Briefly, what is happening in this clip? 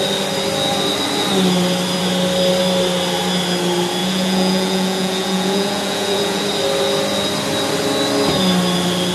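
Prolux X8 Elite backpack vacuum cleaner running continuously with its EBK360 power nozzle on carpet.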